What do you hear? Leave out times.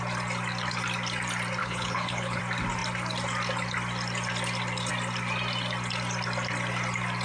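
Aquarium filter running in a turtle tank: a steady low hum with water trickling and splashing.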